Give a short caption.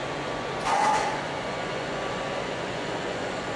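Egg tray (pulp-moulding) making machine running with a steady mechanical hum.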